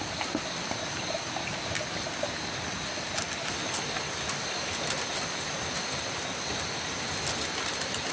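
A dog eating from a woven bamboo tray: scattered short clicks and crunches of chewing and of its muzzle nosing the food on the tray, a few more close together near the end, over a steady high-pitched background hum.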